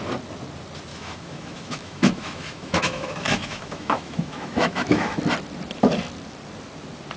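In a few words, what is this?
water filling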